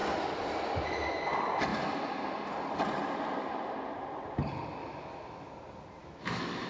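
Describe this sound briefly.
A racquetball knocking and thudding against the court's floor and walls.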